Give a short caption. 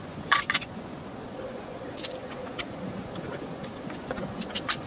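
Lincoln Electric MIG welder laying short tack welds on steel frame pieces: brief crackling bursts, a dozen or so spread through, several coming in quick pairs or clusters.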